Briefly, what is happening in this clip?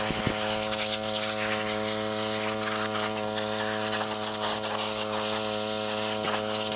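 Pressure washer running, a steady buzzing motor drone with the hiss of the spray washing hay and chaff off a hay baler's knotter and bale chamber.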